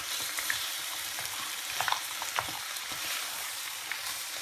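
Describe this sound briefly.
Mussels in their shells and vegetables sizzling in a frying pan with a steady hiss, while a wooden spatula stirs them, giving many irregular clicks and knocks against the shells and pan.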